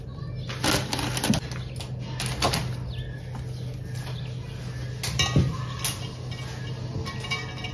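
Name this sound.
plastic wrapping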